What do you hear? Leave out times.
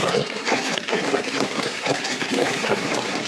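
Giant Trance 2 mountain bike rolling down a rough, rocky dirt track: the tyres crunch over loose stones while the bike and its luggage jolt and rattle with constant small knocks and clatters. The jolts come through a camera worn in a chest harness.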